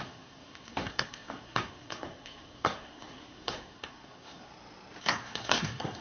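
A dog wearing sneakers stepping on a hardwood floor: irregular light taps and scuffs, coming in a quicker flurry about five and a half seconds in as it runs.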